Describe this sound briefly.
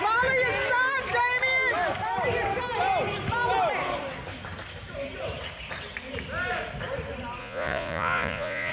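A basketball being dribbled on a hardwood gym floor during a game, with sneakers squeaking and players calling out.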